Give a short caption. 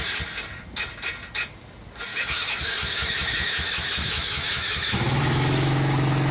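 Chinese ATV's starter motor cranking the engine, worked by bridging the starter relay with a screwdriver because the machine is broken.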